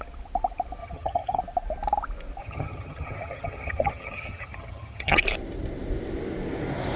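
Muffled underwater water sounds and gurgling from a camera held below the surface beside a caught peacock bass. About five seconds in it cuts sharply to a vehicle engine running, its rumble growing louder toward the end.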